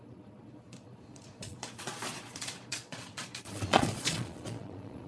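Paper being handled: a printed manual and a card sheet rustling and crinkling in a run of short rustles, loudest about four seconds in and again near the end.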